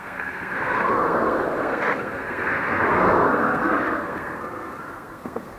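Vehicles passing on the road close by, the sound swelling twice and fading away after about five seconds.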